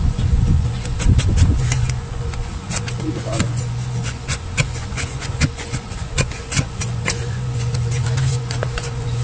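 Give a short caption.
Large cleaver-like hoof knife cutting through overgrown hoof horn on a wooden stool.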